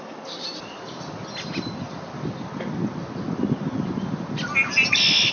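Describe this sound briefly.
A steady hiss of outdoor noise.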